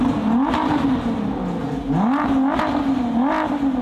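A performance car engine revved hard on the spot. It is held at high revs, dropping and climbing back about four times.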